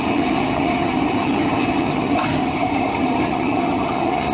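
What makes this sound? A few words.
train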